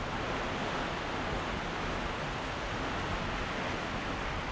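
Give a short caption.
Heavy hurricane rain pouring steadily.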